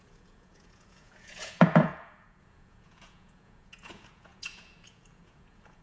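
A man's short voiced 'ahh' exhale after a drink of water, about one and a half seconds in. A few light clinks follow around three and a half to four and a half seconds in as the glass mason jar is set down.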